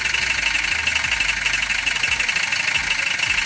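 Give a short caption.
Mazda 3.0-litre diesel engine running steadily at idle with a fast, even clatter. Engine flushing oil has been added to its old, sludgy oil and the engine is being run for about three minutes before the drain.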